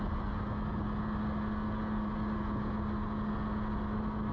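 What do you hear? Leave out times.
Snowmobile engine running at a steady high speed.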